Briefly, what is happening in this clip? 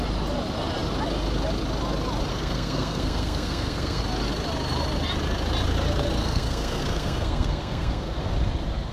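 Busy city street ambience: road traffic running steadily, with voices of passers-by talking in the background.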